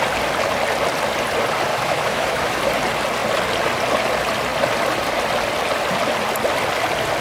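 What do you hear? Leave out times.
Stream water running steadily, an even rushing wash.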